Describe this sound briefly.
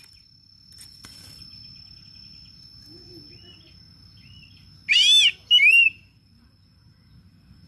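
Male oriental magpie-robin singing.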